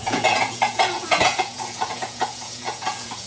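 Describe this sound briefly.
Metal utensil stirring in a small pot, clinking and scraping against its sides in quick, irregular taps.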